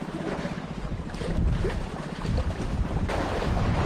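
Wind rumbling on the microphone over a steady wash of sea water.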